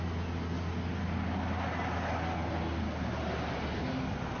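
Hyster forklift's engine running steadily as it carries a heavy crate, with a low hum and a rushing noise that swells about two seconds in.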